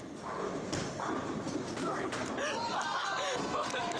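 Heavy thuds and knocks on the wooden floor of a bowling lane as a bowling ball is released, loud and close because they are picked up through the floor, with a voice shouting in the second half.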